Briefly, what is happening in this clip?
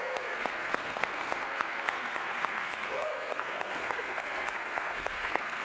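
Audience applauding steadily.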